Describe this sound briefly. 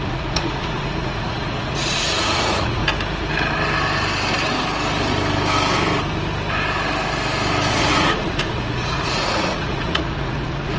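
Homemade wood lathe running while a chisel roughs a square teak block into a cylinder.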